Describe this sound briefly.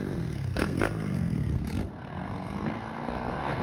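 Honda CRF450RX dirt bike's single-cylinder four-stroke engine, revving up in long pulls and dropping off again several times as the bike accelerates along the trail.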